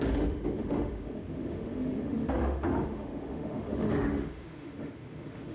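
Pool ball dropping into a corner pocket of a coin-operated bar-box pool table and knocking its way through the table's ball-return run: a series of sudden knocks, the loudest near the start and about two and a half seconds in.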